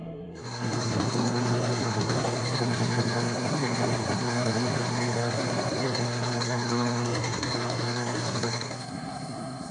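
Metal lathe set up for milling, spinning a four-flute end mill that cuts flats on a small bolt head held in a fixture: a steady machine hum with the noise of the cut. It stops about eight and a half seconds in, leaving a quieter background.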